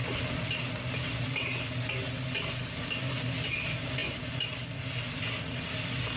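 Metal spatula scraping and stirring fried rice in a wok, in short irregular strokes about one or two a second, over the sizzle of frying and a steady low hum.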